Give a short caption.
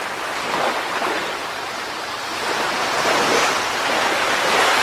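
Ocean surf: waves washing in and drawing back, a soft rushing noise that swells and fades several times.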